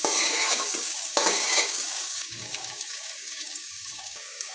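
Potato pieces frying in ghee in an aluminium pressure cooker over a high gas flame, sizzling steadily. A spatula scrapes and stirs through them twice in the first second and a half, then the sizzle goes on more quietly by itself.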